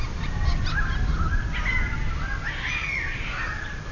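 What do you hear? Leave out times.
Birds calling and warbling over a low rumble.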